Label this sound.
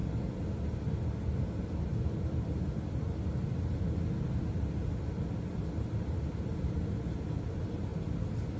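truck engine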